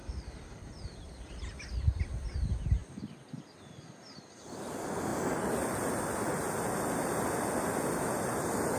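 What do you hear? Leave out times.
Wind buffeting the microphone in gusts, with small birds chirping.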